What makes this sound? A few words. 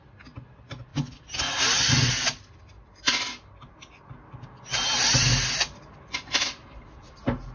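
power screwdriver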